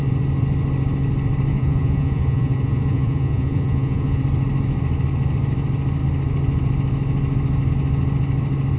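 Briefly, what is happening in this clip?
Robinson R44 helicopter in flight, heard from inside the cabin: a steady, unchanging drone of its six-cylinder Lycoming piston engine and rotors, with a strong low hum.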